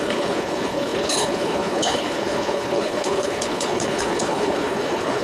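Steady hum of a running shop fan, an old furnace blower, while PAG oil is poured through a plastic funnel into an A/C compressor. Two short hissing gurgles come early on, then a quick run of about eight light clicks a little past halfway.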